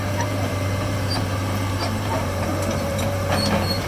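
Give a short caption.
Kobelco SK250LC crawler excavator's diesel engine running steadily as the machine works its boom and tracks.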